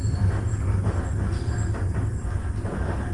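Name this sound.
train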